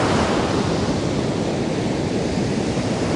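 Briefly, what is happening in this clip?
Atlantic surf breaking on a sandy beach.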